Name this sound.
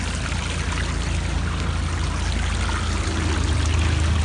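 flowing water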